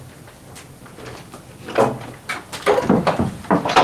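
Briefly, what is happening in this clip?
A wooden door being opened.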